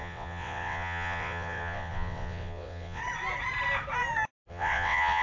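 Several roosters crowing in overlapping calls, with the loudest crows about three seconds in and again near the end.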